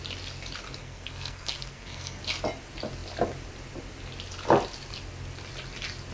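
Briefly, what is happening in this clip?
Silicone spatula mashing and stirring a moist cauliflower and minced chicken mixture against a plate: a run of soft, quick squelches and scrapes.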